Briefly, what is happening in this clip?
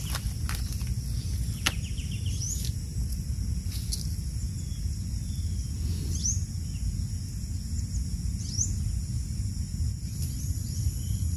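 Outdoor ambience of a steady high insect drone with scattered short bird chirps over a low, steady rumble.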